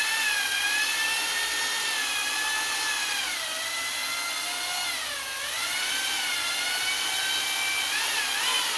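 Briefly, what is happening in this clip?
Corded electric drill with a paddle mixer stirring emulsion paint in a bucket.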